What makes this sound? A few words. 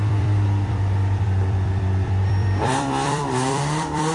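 car engine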